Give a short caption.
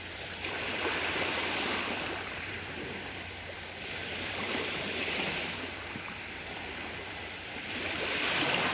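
Small sea waves washing against shoreline rocks.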